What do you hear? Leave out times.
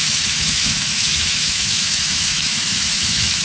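Car tyres hissing on a wet, slushy road, with a low rumble underneath and a steady crackle of spray.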